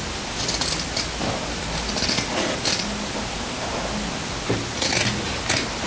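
Fabric scissors cutting through layered fabric with a fibrous padding layer: faint, crisp snips in short groups, about five times.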